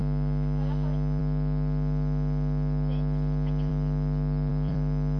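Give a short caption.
Loud, steady electrical hum: a low buzz with many even overtones that does not change at all, with faint short sounds barely showing beneath it.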